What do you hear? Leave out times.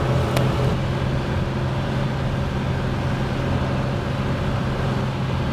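Piston engine and propeller of a single-engine high-wing light plane droning steadily in flight, heard inside the cabin.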